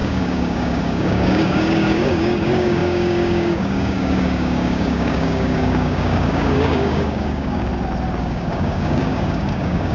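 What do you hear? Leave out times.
Limited late model dirt race car's V8 engine heard from inside the cockpit at racing speed, its pitch rising and falling again and again as the driver accelerates and lifts.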